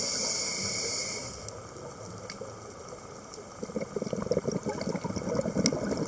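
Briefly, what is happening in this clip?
A scuba diver's regulator breathing underwater.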